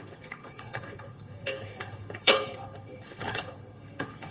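Steel ladle stirring milky rice pudding in a stainless-steel pot, knocking and scraping against the pot in irregular clinks. The loudest clink, about two and a half seconds in, rings briefly.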